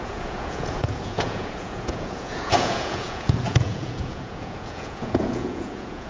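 Thuds and slaps of an aikido partner being thrown and breakfalling onto a padded gym mat, several times. The loudest lands a little under three seconds in, followed by two sharp ones in quick succession and another later.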